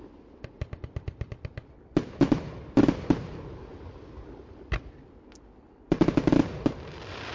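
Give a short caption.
Fireworks display.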